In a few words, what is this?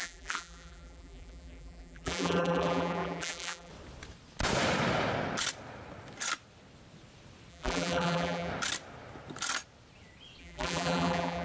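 shotgun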